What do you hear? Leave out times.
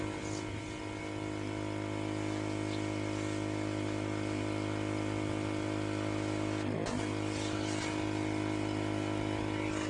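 Pressure washer running steadily: the engine hum sits under the hiss of the water jet.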